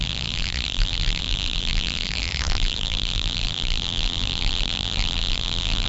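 Steady cabin noise of a stationary car picked up by a dashcam microphone: a constant hiss over a low rumble, with one brief swell of noise a little under two and a half seconds in.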